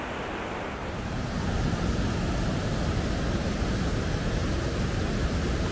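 Rushing water of a river running high through rapids: a steady wash of white noise that grows louder and heavier about a second in.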